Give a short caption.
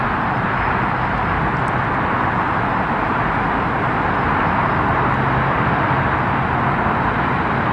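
Steady road-traffic noise: a continuous hiss of tyres on a busy road, with a low engine hum fading in and out a few times.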